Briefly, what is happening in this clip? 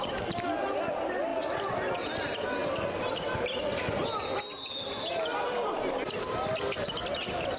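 Basketball game sound in a gym: a ball bouncing on the hardwood court amid a steady chatter of players' and spectators' voices. Several brief high-pitched squeaks come through now and then.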